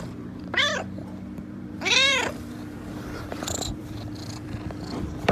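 Tabby cat meowing three times: a falling meow at the start, a short one about a second later, and a longer meow that rises and falls. A single sharp click near the end.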